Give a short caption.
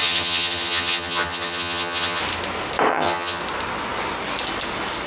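Hands handling food and dishes on a kitchen counter.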